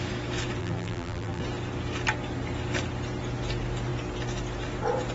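A few faint light clicks and ticks from small objects being handled, over a steady low hum.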